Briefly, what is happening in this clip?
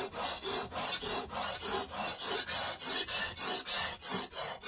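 Knife blade drawn back and forth across a diamond sharpening stone in a Hapstone T1 guided sharpener.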